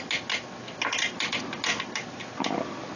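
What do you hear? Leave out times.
Irregular light metal clicks and taps of a small hex key (Allen wrench) being worked into the screws of a 3D printer's extruder head. The key is not seating, because it is not the 2 mm size it was taken for.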